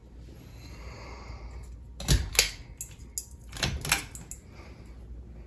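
Pull-chain switches on a 1990s Harbor Breeze Pulsar ceiling fan pulled twice, about a second and a half apart. Each pull gives a sharp click with the ball chain rattling, switching the light off and the fan on.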